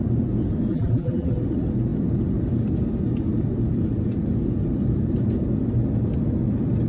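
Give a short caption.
Steady low rumble of cabin noise inside a British Airways Airbus A380 in flight.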